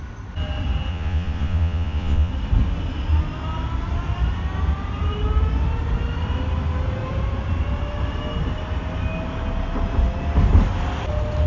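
Inside an electric tram pulling away: the traction drive whines in several tones that rise steadily in pitch as it speeds up, over a low rumble from the wheels and running gear. The whine starts about half a second in and drops to a lower pitch near the end.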